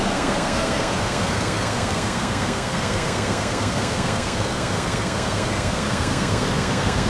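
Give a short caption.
Steady rushing noise of air and engines inside the cargo hold of a C-17 Globemaster flying with its rear cargo ramp open.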